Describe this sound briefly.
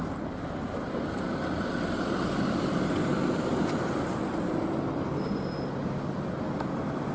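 Road traffic: a city bus drives past.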